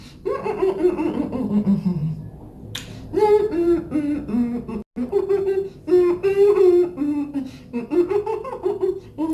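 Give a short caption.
A woman's muffled voice with her mouth full of boiled egg: closed-mouth humming and laughing in sliding, rising and falling tones, in a string of bursts with short pauses.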